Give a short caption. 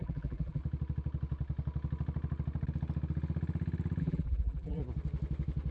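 Royal Enfield Classic 500's single-cylinder engine running as the bike is ridden over a rough dirt track, a steady beat of firing pulses.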